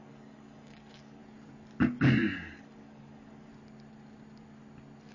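Steady low electrical hum of room tone, broken about two seconds in by a sharp click and a brief loud sound lasting under a second; a soft hiss sets in near the end.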